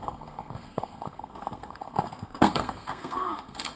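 Inline skate wheels rolling over a paving-stone surface, rattling with rapid small clicks at the joints. About two and a half seconds in comes one loud thump as the skater falls onto the pavers.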